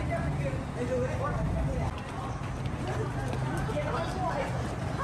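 Several people's voices calling out over a steady low rumble of traffic from the elevated road overhead.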